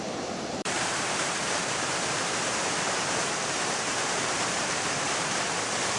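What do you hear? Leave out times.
Whitewater of a mountain river cascading over granite slabs and boulders.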